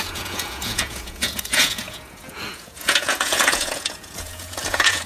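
Lumps of lit charcoal tumbling out of a chimney starter onto a bed of coals in a kettle barbecue: a run of clinking, crunching clatters, loudest about three seconds in and again about five seconds in.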